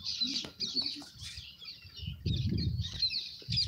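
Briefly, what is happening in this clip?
Small birds chirping continuously and densely overhead, with faint low muffled rumbles underneath.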